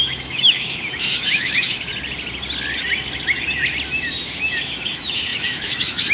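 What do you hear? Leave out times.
Many small birds chirping and calling at once, a busy chorus of quick, sweeping high notes, over a steady low background rumble.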